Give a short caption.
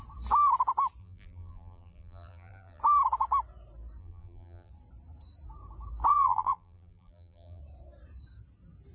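Zebra dove (perkutut) cooing.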